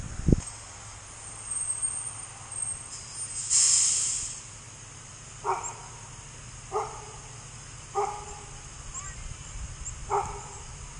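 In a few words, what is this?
dog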